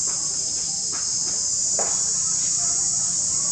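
A steady, high-pitched drone of insects, with a few faint short sounds over it, the clearest about one and a half seconds in.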